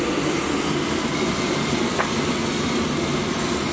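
Steady roar of a gas burner under the cooking pans.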